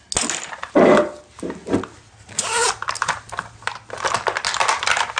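Zipper on a fabric makeup pouch being pulled open, then the things inside it rustled and clicked about, a run of quick scratchy rasps.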